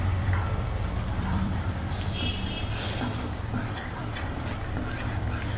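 Cashews and raisins frying in ghee in a kadai: a faint sizzle with a spatula stirring and scraping against the pan, a little louder about two and a half seconds in.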